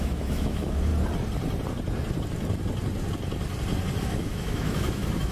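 Motorcycle engine running steadily at low road speed, heard from the rider's seat with a heavy low rumble.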